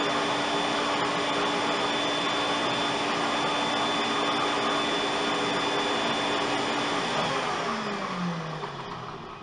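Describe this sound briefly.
Sencor Nutri Blend 1000 W personal blender grinding dry bread roll into breadcrumbs. A few plastic clicks and knocks as the cup is fitted to the base.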